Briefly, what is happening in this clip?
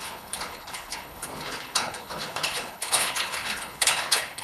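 Irregular light clicks and rattles of metal parts being handled around a tractor's radiator shroud and cooling fan.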